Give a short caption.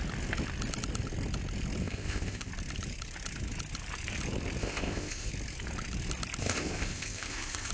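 Wind rushing over the microphone and the rumble of a mountain bike rolling down a dirt trail. The rush swells and dips with speed.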